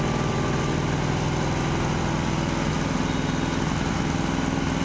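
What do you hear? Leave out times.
A motor vehicle engine idling steadily, a low, even hum that does not change.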